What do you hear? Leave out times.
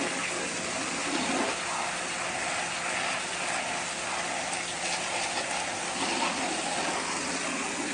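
Pressure washer running steadily, its high-pressure water jet hissing and spattering against vinyl house siding; the spray sound shifts as the jet moves across the wall.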